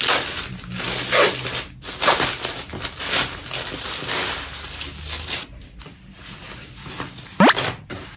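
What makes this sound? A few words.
plastic bag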